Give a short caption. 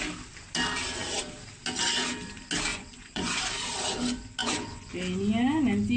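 Thick sardine and potato curry filling sizzling quietly in a wok.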